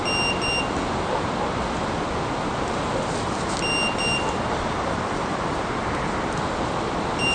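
Hunting dog's beeper collar sounding a short double beep three times, about every three and a half seconds, over faint steady outdoor hiss.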